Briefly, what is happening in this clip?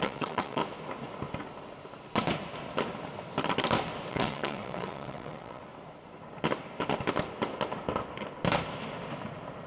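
Fireworks display.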